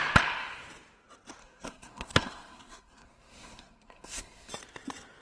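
Ratchet wrench clicking in quick strokes as the last bolt of a tractor diesel's oil filter housing is undone; the clicking stops under half a second in. Then scattered light knocks and scraping as the cast housing is worked free and lifted off the engine block.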